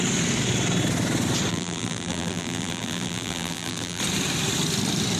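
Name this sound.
road traffic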